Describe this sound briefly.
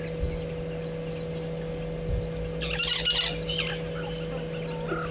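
Egyptian geese calling off-screen in two bouts of rapid, pulsed honking.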